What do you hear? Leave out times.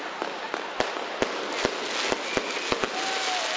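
Finale barrage of a professional firework display: aerial shells bursting in a rapid, irregular string of more than a dozen sharp bangs over a steady hiss.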